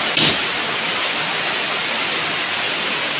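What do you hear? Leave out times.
Heavy tropical rain falling steadily on trees and a muddy yard, a constant hiss.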